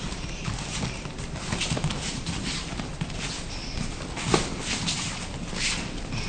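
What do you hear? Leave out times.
Bare feet stepping and shuffling on foam training mats, with irregular thuds of boxing gloves landing on bodies during sparring drills.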